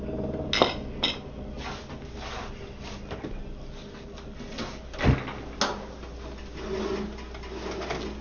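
Metal spatula and baking tray clattering and scraping against a gas oven's rack while food is lifted out, with a few sharp knocks and one heavier low thump about five seconds in.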